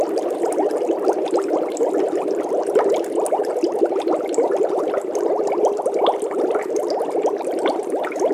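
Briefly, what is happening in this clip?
Air bubbles streaming up through fish-tank water: a steady, dense bubbling made of many small rapid pops, without let-up.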